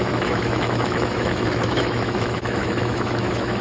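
Beef curry in thick masala sauce boiling in a pot, a steady dense bubbling and popping, under a steady low hum.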